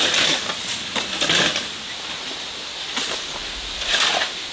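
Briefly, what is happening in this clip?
Hand trowel scraping and smoothing wet clay plaster over a mud oven's dome: a series of short swishing strokes, irregularly spaced.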